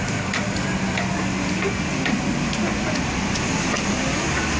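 Footsteps clicking on a tiled pavement, about two a second, over a low steady street hum.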